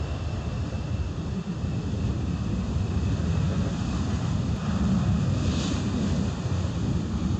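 Boeing 737-300 freighter's CFM56 jet engines running loud as the airliner rolls out down the runway after touchdown, a steady rumbling roar that swells to its loudest about four and a half to five and a half seconds in and eases off near the end.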